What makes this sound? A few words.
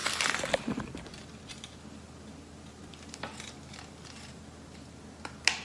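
paper bag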